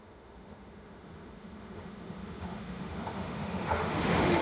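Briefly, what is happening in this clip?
Newag Impuls II electric multiple unit running along the track, its wheels rumbling and clattering over the rails.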